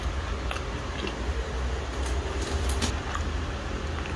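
Small scattered clicks and crackles of a crunchy biscuit being chewed and a clear plastic biscuit tray being handled, over a low steady hum.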